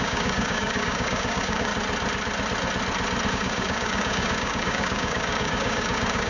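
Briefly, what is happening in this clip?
1949 John Deere BW tractor's two-cylinder engine running steadily with an even firing beat while powering the loader.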